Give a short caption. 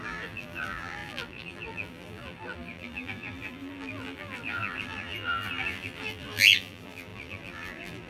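Country chickens clucking and chirping as they feed.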